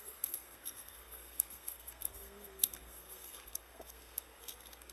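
Light, irregular clicks and ticks of a plastic fingerboard being handled close to the microphone, with one sharper click nearly three seconds in.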